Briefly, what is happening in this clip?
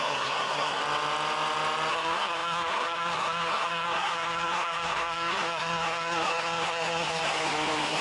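Remote-control blimp's propeller motors running loud, a steady buzz whose pitch follows the throttle.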